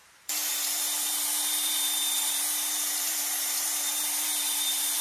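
Electric drill spinning a cylinder hone inside a tractor engine's cylinder liner, starting abruptly about half a second in and running at a steady speed with a steady motor whine.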